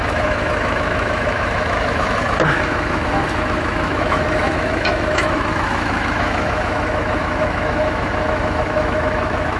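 Farm tractor engine idling steadily. One sharp knock comes about two and a half seconds in, with a couple of light ticks a little later.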